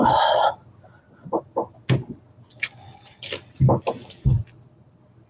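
Short knocks, clicks and thumps of a person moving about and handling things, about eight in all, with two heavier low thumps near the end; then all sound cuts off abruptly.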